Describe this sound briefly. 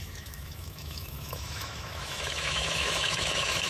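Chicken pieces frying in hot oil in a glazed clay pot.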